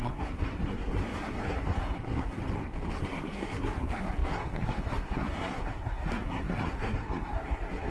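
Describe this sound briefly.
Steady wind rush and road noise while riding a Honda CB500X motorcycle at cruising speed, with the wind buffeting the microphone.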